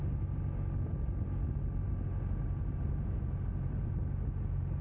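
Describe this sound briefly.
BMW R1200RT's boxer-twin engine running steadily while the motorcycle cruises on the open road.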